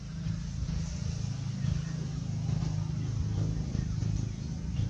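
Low, steady engine rumble of a motor vehicle.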